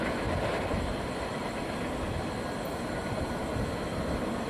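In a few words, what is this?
train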